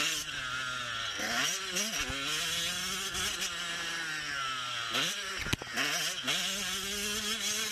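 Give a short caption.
Husqvarna TC 85's 85 cc two-stroke motocross engine being ridden hard, its pitch climbing and falling again and again as the throttle is worked, with a few sudden drop-offs.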